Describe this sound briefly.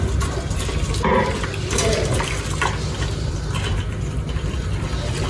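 Hot liquid gelatin (pandan gulaman) pouring from a saucepan into a stainless-steel pan: a faint trickling splash.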